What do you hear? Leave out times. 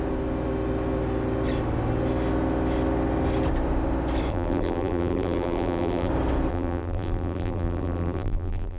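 Bobcat E35i mini excavator's diesel engine running steadily under hydraulic load, heard from the operator's seat, with short scraping sounds as the bucket works the ground.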